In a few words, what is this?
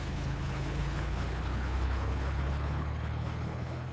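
hum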